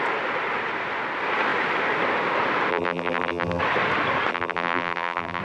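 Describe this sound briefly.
Sustained rushing roar of blasted rock sliding down the rock face into the pit lake and churning up the water, just after the blast goes off.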